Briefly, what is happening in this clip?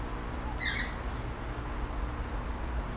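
Bird chirping outdoors.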